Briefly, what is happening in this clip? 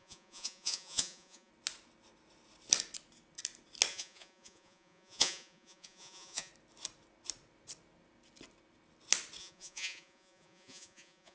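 Fingers and a small blade scratching and picking at the edges of a cardboard box to slit its clear tape seals: irregular sharp ticks and scrapes.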